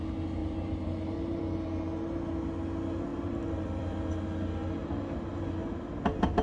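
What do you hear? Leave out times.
Doosan crawler excavator working a rock face with a hydraulic breaker.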